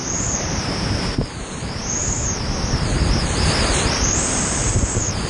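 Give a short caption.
Flood-stage whitewater rushing and churning around a kayak, with wind buffeting the action-camera microphone.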